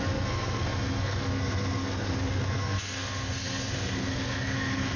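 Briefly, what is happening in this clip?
Amtrak passenger train led by two GE P42DC diesel locomotives rolling past: the locomotives' diesel engines running steadily with the rumble of the cars' wheels on the rails.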